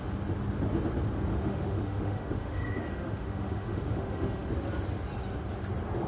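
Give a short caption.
JR Kyushu 813 series electric train rolling along the rails, with wheel-and-track rumble and rail-joint clicks.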